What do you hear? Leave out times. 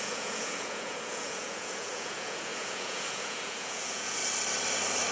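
John Deere 9630 articulated four-wheel-drive tractor's diesel engine working under load as it pushes silage up the pit with a push blade.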